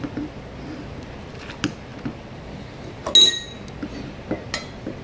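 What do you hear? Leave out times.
Glass and metal clinks and knocks from a French-press milk frother being handled: the plunger being drawn out of the glass carafe and the carafe and a stainless steel pitcher knocking together. About a dozen scattered knocks.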